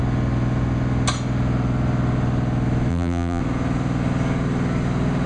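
Engine of heavy drilling equipment running steadily, with one sharp knock about a second in.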